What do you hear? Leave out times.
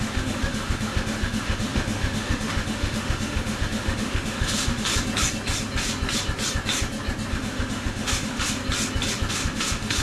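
Steady, pulsing mechanical drone of a running machine.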